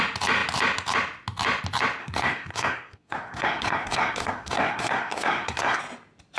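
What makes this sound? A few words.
knife chopping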